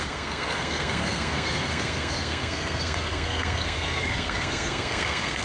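Outdoor background ambience: a steady low rumble and hiss with a few faint, brief high chirps of small birds.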